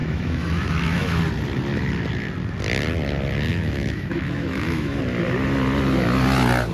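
Several motocross bikes racing, their engines revving up and down with the pitch rising and falling. The engines are loudest about six seconds in, then ease off.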